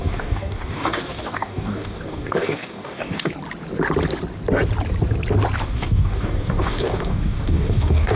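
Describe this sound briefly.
Kayak paddle blades dipping and splashing in the water, stroke after stroke, with wind rumbling on the microphone.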